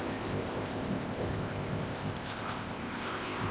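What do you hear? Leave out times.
Whitewater rapids rushing and splashing around a raft, a steady roar of churning water close to the microphone.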